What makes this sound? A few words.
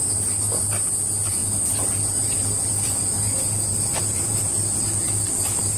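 cicada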